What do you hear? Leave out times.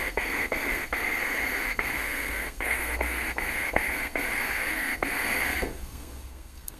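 Air blown through a trumpet mouthpiece without buzzing the lips.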